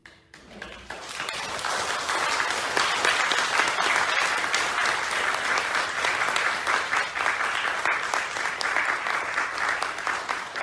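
Audience applauding at the end of a performance: the clapping starts about half a second in, swells within a second or two and then holds steady.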